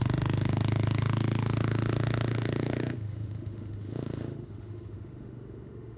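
Apollo X16 125cc four-stroke single-cylinder pit bike engine under throttle as the bike rides off. It is loud for about three seconds, then drops away, with a short burst of throttle about three and a half seconds in, and fades as the bike moves off.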